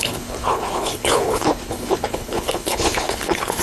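A person chewing a mouthful of green beans with bacon close to the microphone: a run of irregular soft clicks and small crunches.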